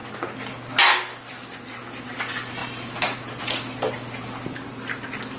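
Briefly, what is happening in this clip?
Two dogs play-fighting and scuffling on a tile floor, with sharp knocks and clatters scattered through.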